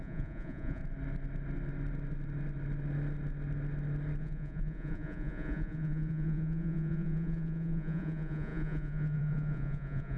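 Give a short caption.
Suzuki GSX-R600's inline-four engine running under way at moderate revs, heard from a camera mounted on the bike, its pitch rising and falling gently with the throttle, over a steady rush of wind.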